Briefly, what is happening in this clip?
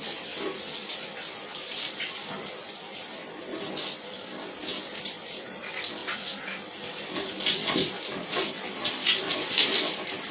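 Water splashing and running as a man rinses his hair.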